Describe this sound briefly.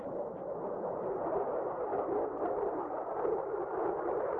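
Jet engine noise from an F-16 Block 52+ flying a display pass.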